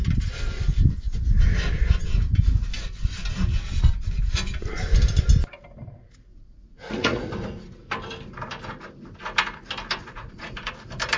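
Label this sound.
handling noise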